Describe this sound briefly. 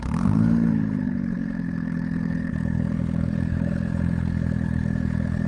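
Turbocharged Mazda Miata four-cylinder engine with a Garrett GT2860RS turbo and an open up-pipe exiting through the hood.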